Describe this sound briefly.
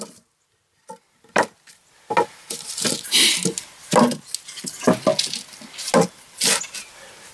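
Logs being worked for a raised log bed: irregular wooden knocks and clatter, some sharp and loud, with short pauses between.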